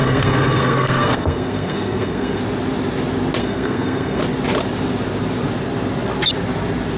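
Steady low hum of kitchen machinery, louder for a moment near the start, with scattered light taps and clicks as a cake board and a plastic container are handled on a metal cake turntable.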